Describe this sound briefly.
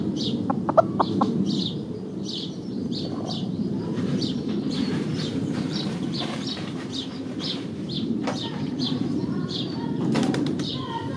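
Hen dust-bathing in dry soil and bark mulch: feathers rustling and wings shaking, with scratching in the dirt.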